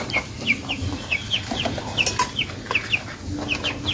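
Domestic chickens clucking: a quick run of short, high, falling calls, about four a second, with one sharp click about halfway through.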